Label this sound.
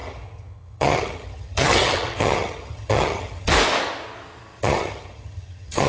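gunshot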